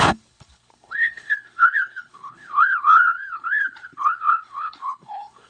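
A person whistling a short, carefree tune: one wavering note line that wobbles up and down and slides lower toward the end. A brief knock comes just before the whistling starts.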